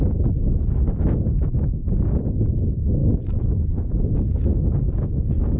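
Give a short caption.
Wind buffeting a helmet-mounted action camera's microphone as a loud, steady low rumble, with frequent short clicks and knocks of skis and poles on snow as the skier shuffles slowly along.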